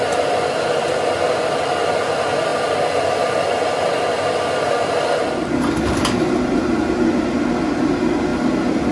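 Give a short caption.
Steady, loud whirring of a motor-driven blower or fan.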